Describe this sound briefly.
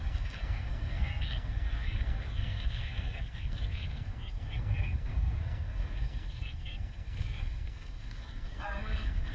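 Wind buffeting the microphone of a camera mounted on a moving rowing shell: a steady low rumble.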